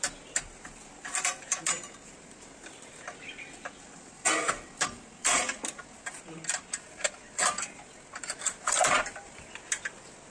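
Irregular light metallic clicks and taps of hand tools on heavy-vehicle drum-brake shoes and hardware, with a few louder knocks and scrapes about four and a half and eight and a half seconds in.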